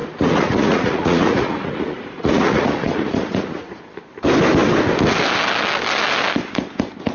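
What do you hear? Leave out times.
A 100-shot, 30 mm consumer fireworks cake firing from close by.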